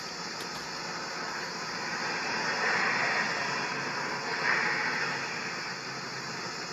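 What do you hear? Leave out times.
Steady roadside traffic noise.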